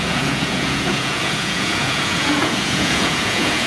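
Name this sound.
steam locomotive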